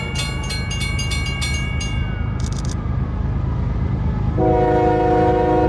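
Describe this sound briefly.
Union Pacific freight's diesel locomotives sounding the horn for a grade crossing.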